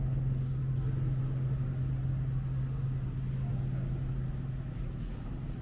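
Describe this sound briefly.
A steady low hum, with faint voices in the background.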